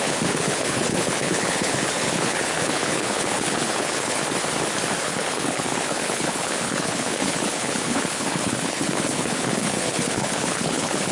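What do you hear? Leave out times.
Steady rain falling on an umbrella held overhead and on a wet asphalt road, a dense, even hiss of drops.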